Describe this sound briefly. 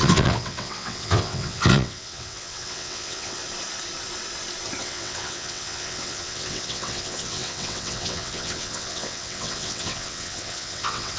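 Kitchen tap turned on just as it starts, water running steadily into a sink during washing up, with occasional knocks and clatters of things handled in the sink.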